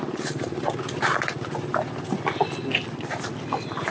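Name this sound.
monkey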